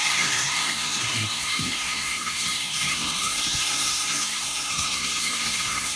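TOMIX N-gauge KiHa 40 2000 model railcar running on its track: a faint, steady electric-motor whine with a few light clicks from the wheels on the rails.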